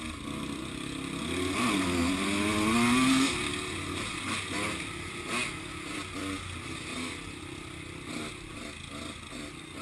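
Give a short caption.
Dirt bike engine running at speed, its pitch rising and falling with the throttle, heard from on the bike.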